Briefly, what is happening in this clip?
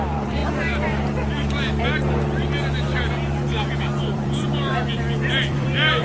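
A steady low mechanical hum, engine-like, runs throughout with short high chirping sounds scattered over it.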